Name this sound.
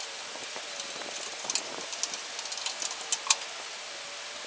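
screws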